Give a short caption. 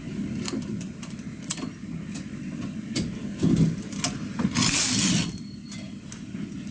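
Small metal clicks and ticks of a steel hook tool against the needles of a single-bed knitting machine as knitted loops are picked up onto them, irregular and close together.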